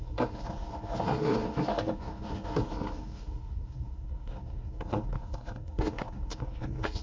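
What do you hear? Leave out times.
Cardboard trading-card boxes being handled and stacked on a table: scattered taps, knocks and scrapes over a steady low hum.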